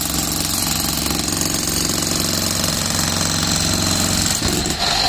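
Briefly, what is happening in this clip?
Bosch GSH 11 E electric demolition hammer chiselling concrete: continuous rapid hammering that changes in tone a few times as the bit works through the slab.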